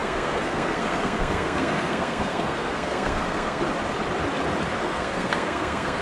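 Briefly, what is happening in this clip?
Steady rush of the Similkameen River's current flowing past the shore.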